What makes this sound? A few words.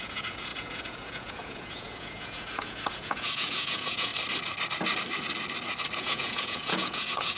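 knife sharpening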